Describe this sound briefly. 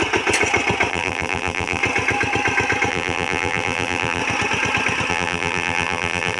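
Single-cylinder diesel engine of a two-wheel power tiller running with a rapid, steady chugging beat as it is driven on cage wheels into a flooded paddy.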